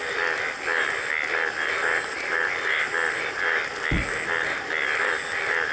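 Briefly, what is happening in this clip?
A steady chorus of calling frogs, pulsing rapidly without a break.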